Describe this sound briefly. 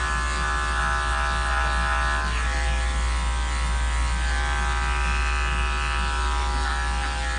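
Andis five-speed electric dog clipper running continuously as it is pushed through a matted coat, a steady motor buzz whose level dips and swells slightly with the work.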